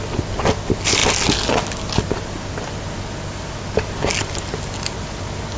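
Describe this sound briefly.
Close-miked chewing and crunching of fried chicken and pickled radish cubes.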